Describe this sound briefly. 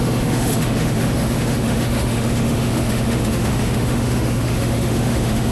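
Stock car V8 engine idling steadily, heard from inside the cockpit of the stationary car.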